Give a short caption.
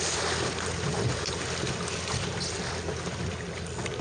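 Wind buffeting the microphone over water splashing against a small boat, with a steady low hum underneath.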